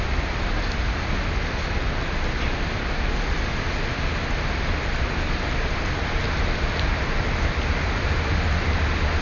Taipei, Taiwan - Before the coming storm
Before the coming storm, Sony PCM D50 + Soundman OKM II